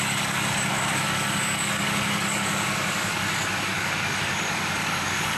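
Steady engine drone and road noise heard inside a moving truck's cab, with a faint high whine.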